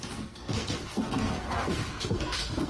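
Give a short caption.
A pit bull puppy and an adult pit bull play-fighting on a tile floor: short grunts and play growls in quick irregular bursts, with claws clicking and scrabbling on the tile.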